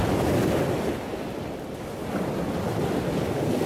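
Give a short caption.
Sea surf, waves breaking and washing in with wind, swelling and ebbing.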